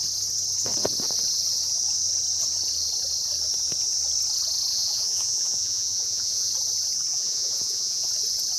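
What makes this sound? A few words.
insects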